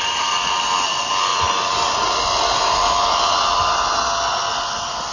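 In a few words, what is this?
RC tractor motor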